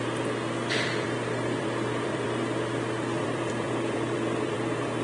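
A steady low electrical hum of a running appliance in a small room, with a brief rustle about half a second in.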